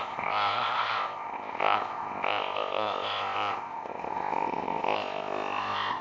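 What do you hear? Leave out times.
Two-stroke lawn-mower engine of a radio-controlled Thai long-tail boat running at high revs, its pitch rising and falling again and again as it is revved up and backed off.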